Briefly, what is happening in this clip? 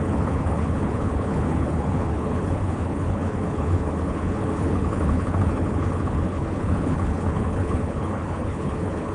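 Cabin noise of a 2009 ARBOC SOM bus under way: the GM Duramax 6.6 L V8 turbodiesel drones along with steady road and rattle noise.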